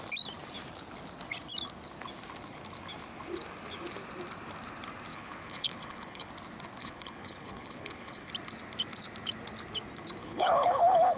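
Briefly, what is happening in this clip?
Small birds chirping: many quick, irregular high chirps.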